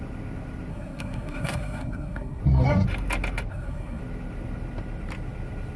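Car stereo cassette deck rewinding a tape: a steady low whir from the tape mechanism, with a small click about one and a half seconds in and a short, loud low thump about two and a half seconds in.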